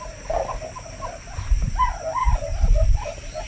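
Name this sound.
bird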